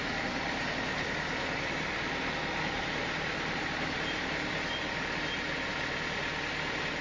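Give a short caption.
Large sawmill band saw running steadily with a constant high whine, sawing lengthwise through a teak log.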